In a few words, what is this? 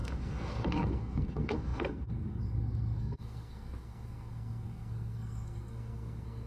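handling noise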